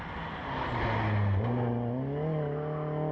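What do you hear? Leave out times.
Rally car engines at high revs.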